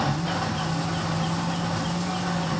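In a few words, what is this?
blender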